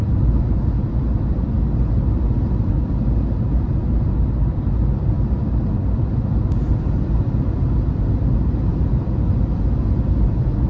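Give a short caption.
Car driving at a steady speed: a continuous low rumble of road and engine noise that stays even throughout.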